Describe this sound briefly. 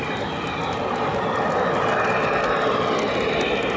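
O gauge model freight train rolling past on three-rail track.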